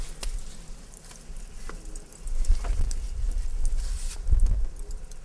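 Low rumbling thumps and bumps close to the microphone, with scattered light knocks and taps, two heavier bumps in the second half.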